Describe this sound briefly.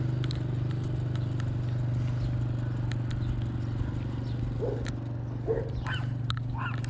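A bicycle rolling along a paved street.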